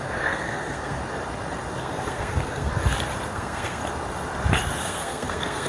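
Steady low outdoor background noise with a few soft footsteps on grass, about three of them in the middle of the stretch.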